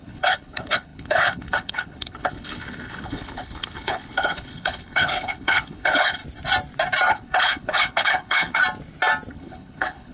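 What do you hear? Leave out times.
Metal spoon scraping and clinking against a metal frying pan and cooking pot in quick runs of strokes, as a fried mixture is scraped out of the pan into the pot. Crickets trill steadily in the background.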